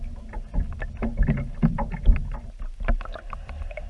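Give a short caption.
Muffled underwater sloshing and rumble with many irregular clicks and knocks, as picked up by a camera submerged in the water.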